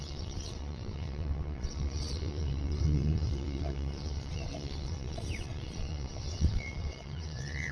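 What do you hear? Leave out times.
Lakeside outdoor ambience: birds give short scattered chirps throughout over a steady low rumble.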